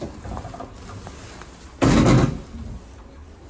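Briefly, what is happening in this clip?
Built-in shoe-cabinet doors being opened and shut by hand: three sharp knocks.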